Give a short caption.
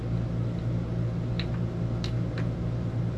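Steady low electrical hum from a running appliance.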